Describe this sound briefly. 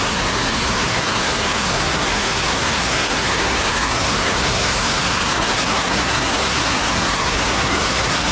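Small mountain waterfall and the rocky stream below it: a steady hiss of falling and running water that grows slightly louder as it goes on.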